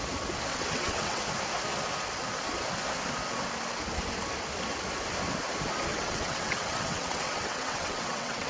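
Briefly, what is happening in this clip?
Steady rushing wash of small waves on a choppy lake lapping against the shore, with wind.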